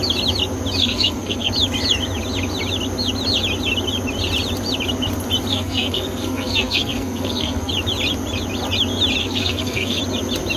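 A brood of young chicks peeping without pause, many short, high, falling chirps overlapping, over a steady low hum.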